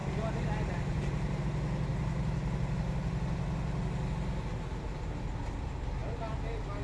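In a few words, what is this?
truck engine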